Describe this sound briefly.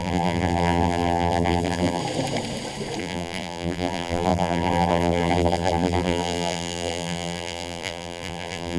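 Scuba diver breathing through a regulator, recorded underwater.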